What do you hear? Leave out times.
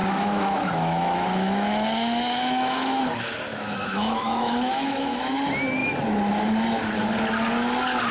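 BMW M3 E36 drift car's engine held at high revs, rising and falling over and over as the throttle is worked through the slide, with several brief lifts. Its rear tyres spin and squeal against the tarmac underneath.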